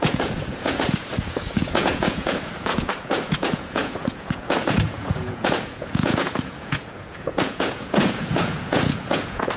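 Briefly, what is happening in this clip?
Consumer firework cakes firing in rapid succession: a dense, unbroken string of shots and bursting bangs with crackle, many overlapping.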